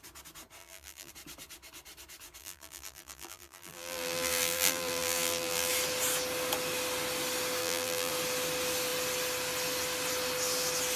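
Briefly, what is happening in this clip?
Sandpaper rubbed by hand over a wooden chest in quick, uneven strokes.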